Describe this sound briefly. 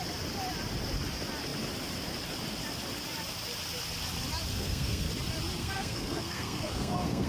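Motorboat running across open water.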